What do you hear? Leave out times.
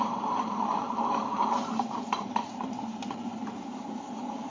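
Tabletop wet grinder running steadily, its stone rollers turning in the steel drum as soaked urad dal is added, with a few light clicks against the steel.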